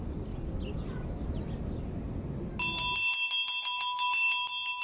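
A low, even ambient rumble with faint high chirps, then almost three seconds in a metal bell starts ringing loudly, struck rapidly about five or six times a second over a steady ringing tone.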